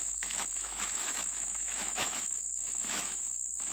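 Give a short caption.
Insects chirring steadily at a high pitch.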